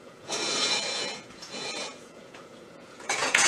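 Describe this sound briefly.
Metal spoon scraping and clinking against the inside of a stainless steel cooking pot while boiled neck bones are scooped out, several separate scrapes with a slight metallic ring.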